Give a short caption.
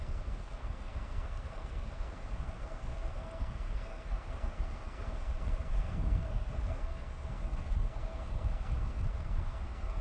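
Riding a bicycle along the road: wind on the microphone and tyre noise.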